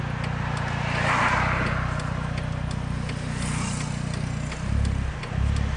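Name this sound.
passing cars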